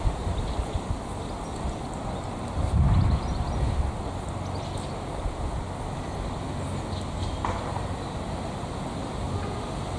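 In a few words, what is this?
wind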